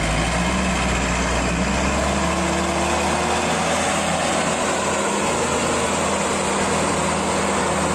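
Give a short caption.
Preet 6049 tractor's diesel engine running at steady revs while the tractor is bogged down in deep mud.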